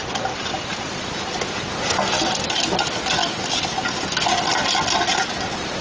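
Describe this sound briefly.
Small paws pattering and scrabbling on a plastic hamster exercise wheel as two hamsters run and jostle in it, in busy stretches broken by short lulls.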